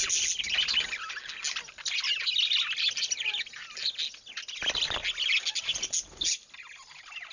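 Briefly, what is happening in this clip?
A flock of budgerigars chattering and warbling nonstop in fast, high-pitched chirps.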